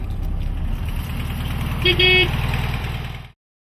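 Classic VW Beetle's air-cooled flat-four engine idling with a steady, pulsing rumble, and a short horn toot about two seconds in. The sound cuts off suddenly near the end.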